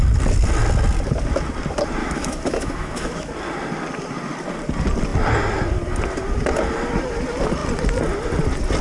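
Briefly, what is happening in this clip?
Mountain bike being ridden on a trail.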